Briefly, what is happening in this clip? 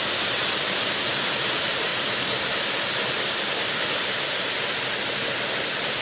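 Tall waterfall dropping down a cliff face: a steady, even rush of falling water.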